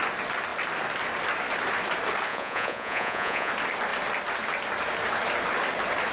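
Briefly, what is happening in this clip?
Large football stadium crowd applauding at full time: a steady mass of clapping from the stands.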